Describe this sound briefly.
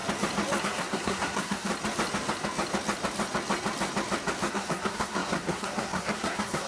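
Steam traction engine running on the belt, its exhaust beating in a steady, fast rhythm.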